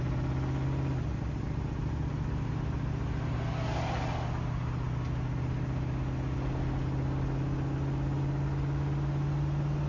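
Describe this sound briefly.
1973 Dodge Dart Swinger's 318 V8 with dual exhaust running under way at road speed, heard from inside the car.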